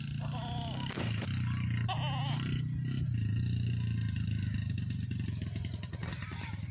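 A small engine running steadily with a low, fast throb, with two sharp clicks about a second in and a short wavering call between one and a half and two and a half seconds in.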